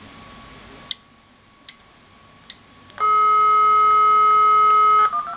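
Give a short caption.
Dial-up modem's speaker taking the phone line and dialling: three sharp clicks.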